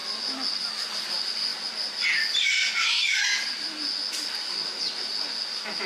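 Steady, high-pitched insect trill, with a short bird call about two seconds in that is the loudest sound.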